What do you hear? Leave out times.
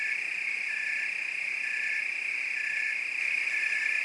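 Crickets trilling in a steady, unbroken chorus.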